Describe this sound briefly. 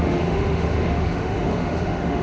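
A city bus heard from inside while it drives: engine running and tyre noise on a wet road, a steady dense rumble.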